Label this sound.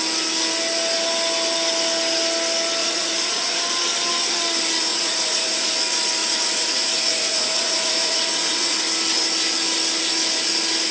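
toy drone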